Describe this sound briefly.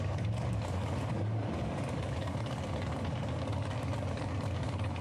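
Top Sportsman drag cars' V8 engines running loud and revving up and down at the strip.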